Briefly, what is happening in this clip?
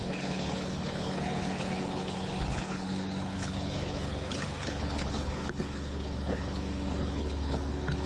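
An engine running steadily, with scraping and knocking as a hose is pulled hand over hand up across clay roof tiles.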